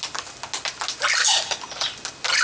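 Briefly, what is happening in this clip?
Yellow-tailed black cockatoo feeding, its beak cracking and crunching woody seed capsules in quick, irregular clicks.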